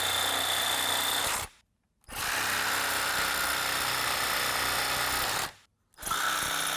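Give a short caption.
Ryobi cordless jigsaw cutting through a truck's stock plastic grille, with a high steady whine over the rasp of the blade.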